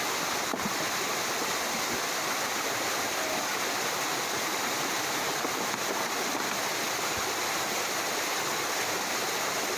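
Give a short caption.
Waterfall pouring over stepped rock ledges into a pool: a steady, even rush of water.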